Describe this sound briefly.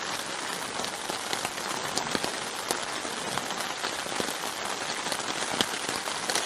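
Steady rain falling on a tarp tent roof: a dense, even hiss of drops with many small separate drop ticks.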